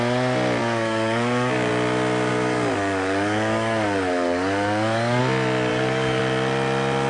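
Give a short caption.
Stihl 044 two-stroke chainsaw running at high revs while cutting a log, its engine pitch dipping repeatedly as the chain bogs down in the wood.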